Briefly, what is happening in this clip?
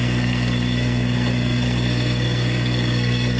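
Kubota KX015-4 mini excavator's three-cylinder diesel engine running steadily under hydraulic load while the boom, arm and bucket are worked.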